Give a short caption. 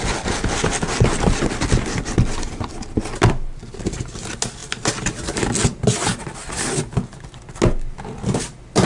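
A cardboard shipping case being opened and emptied by hand: cardboard rustling, scraping and tearing.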